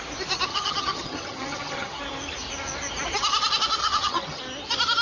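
Goat bleating: about four quavering bleats, the longest and loudest about three and a half seconds in.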